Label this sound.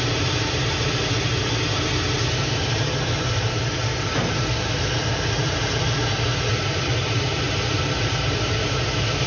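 blower fan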